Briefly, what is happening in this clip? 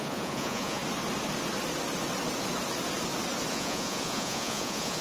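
Cobblestones sliding and pouring down a pile in a barge hold during unloading: a steady, dense rushing rattle of many stones, with an occasional sharper knock.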